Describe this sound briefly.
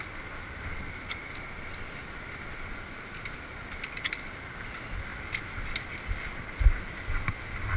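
Footsteps on a gravel and rock ledge path with irregular low thumps, and scattered light metallic clicks from via ferrata carabiners on the steel cable. A faint steady high-pitched drone runs in the background.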